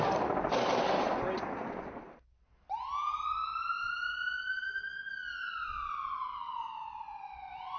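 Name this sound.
siren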